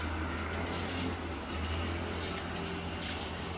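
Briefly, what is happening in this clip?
Water at a rolling boil in a large aluminium pot, a steady low rumble, as soaked basmati rice is tipped in from a bowl with a few small splashes and clinks.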